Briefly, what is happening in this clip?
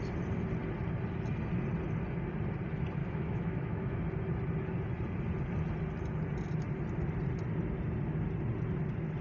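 Steady low rumble of a car driving on a paved road, engine and road noise heard from inside the cabin.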